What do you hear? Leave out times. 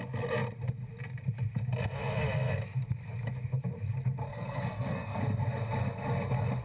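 Water rushing and splashing along the hull of a small sailboat under sail, with a steady low rumble of wind on the boat-mounted camera and several louder surges of spray.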